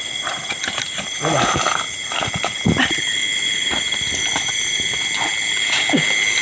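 Night-time chorus of forest insects (crickets) trilling steadily on several high pitches, with a few brief rustles and knocks close by.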